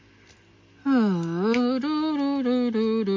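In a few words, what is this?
voice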